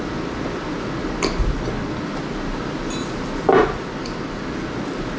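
A drinking glass set down on a wooden table with a single sharp knock about three and a half seconds in, after a faint clink of tableware near the start, over steady low room noise.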